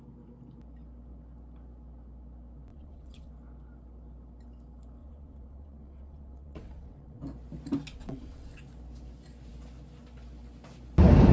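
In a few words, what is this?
eating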